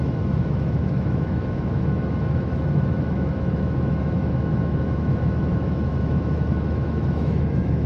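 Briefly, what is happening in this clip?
Steady cabin noise of a Boeing 737 jet airliner climbing after takeoff: a deep, even roar of engines and airflow, with faint steady whining tones above it.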